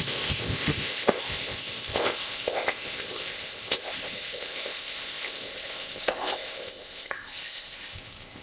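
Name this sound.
frying food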